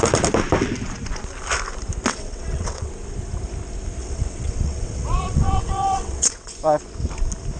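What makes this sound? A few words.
paintball marker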